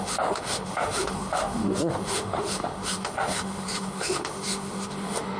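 Repeated short, sharp scraping or rasping strokes, evenly spaced about one every 0.6 s at first and then uneven, over a faint steady low hum.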